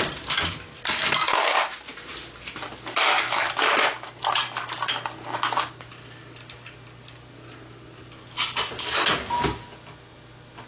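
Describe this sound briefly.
Lee Loadmaster progressive reloading press being cycled through .223 rounds: metallic clanks and clicks from the handle strokes and the turning shell plate, with brass cases and loaded cartridges clinking as rounds are ejected into the bin.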